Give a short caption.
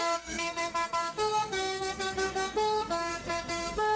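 Intercity coach's telolet horn playing a fast tune of short notes, several pitches sounding together and hopping up and down.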